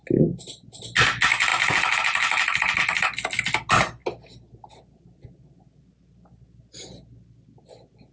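Computer keyboard typing: a quick run of keystrokes lasting about two seconds, a single sharper key press a moment later, then a few faint scattered clicks near the end.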